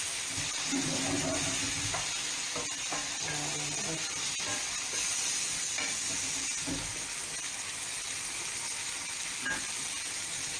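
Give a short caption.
Romanesco broccoli and skate pulp, loosened with a little broth, sizzling steadily in a frying pan on a gas flame, with occasional sharp clicks.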